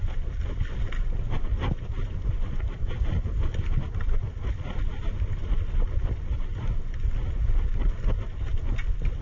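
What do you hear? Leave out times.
Mountain bike ridden over a dirt singletrack: wind buffeting the camera microphone over a steady low rumble of tyres on the trail, with frequent quick rattles and knocks as the bike goes over bumps.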